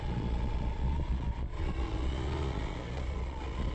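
Motorcycle engine running as it is ridden, over a steady rush of road noise. A low engine note comes up more strongly from about two seconds in.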